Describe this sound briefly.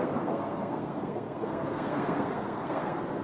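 Small Lake Michigan waves washing onto a sandy beach.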